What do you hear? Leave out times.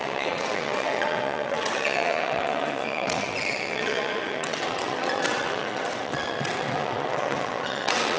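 Badminton rackets striking a shuttlecock in a rally, as sharp irregular clicks in a reverberant sports hall, with voices talking in the background.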